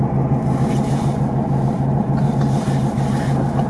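Volkswagen 411 prototype's engine idling with a steady hum, heard from inside the car. Over it come two soft hissing sounds, each about a second long, from a foal licking and nosing the car's bonnet.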